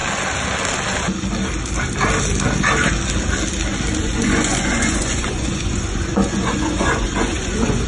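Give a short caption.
Egg omelette faintly sizzling on a cast-iron tawa over a medium flame, a steady hiss.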